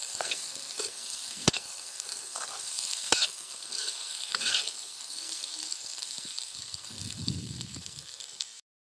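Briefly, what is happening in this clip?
Green peas sizzling in hot spiced oil in a metal kadhai.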